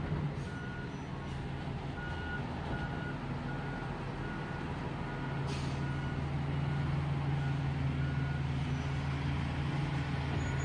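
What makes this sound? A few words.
garbage truck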